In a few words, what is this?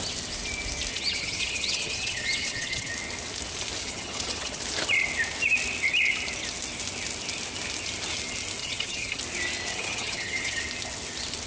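bird chirps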